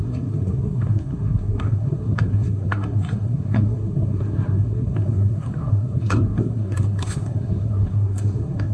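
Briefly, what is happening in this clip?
A plastic spoon clicking and scraping in a small plastic cup of yogurt, with the foil lid crinkling now and then, as someone eats.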